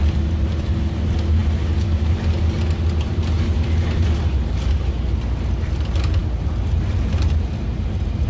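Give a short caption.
Scania N230UD double-decker bus heard from inside the saloon: its Euro 4 Scania DC9 diesel engine, driving through a ZF Ecomat 5HP500 automatic gearbox, runs with a heavy steady rumble. The engine note climbs in pitch several times as the bus accelerates through the gears.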